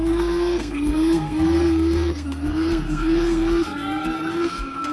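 Nissan V6 bakkie doing a burnout: the engine revs high, its pitch climbing and dropping back about once every three-quarters of a second as the throttle is worked. The rear tyres squeal as a steady high whine from about halfway through.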